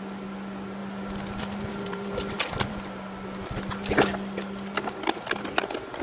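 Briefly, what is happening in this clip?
Hands working the wiring at an air conditioner's control board.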